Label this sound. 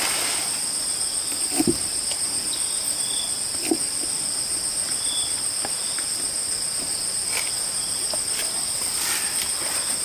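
insects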